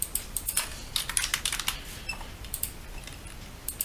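Computer keyboard and mouse clicking, faint: a quick run of key taps from about a second in, then a few scattered clicks.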